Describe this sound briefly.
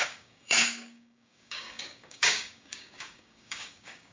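Stainless steel cooking pot and ladle clanking as the pot is handled: a string of metal knocks and clinks.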